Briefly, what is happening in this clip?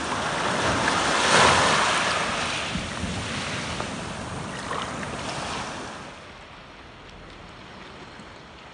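Small sea waves breaking and washing up a sand-and-gravel beach, surging and ebbing several times, heard through a phone's waterproof case.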